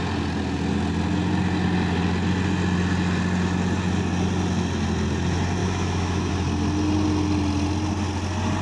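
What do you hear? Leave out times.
Sonalika tractor's diesel engine running steadily, its pitch holding nearly level with only small dips.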